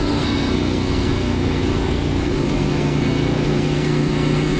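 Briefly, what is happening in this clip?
Aprilia Tuono V4 1100 Factory's V4 engine running at speed on a mountain road.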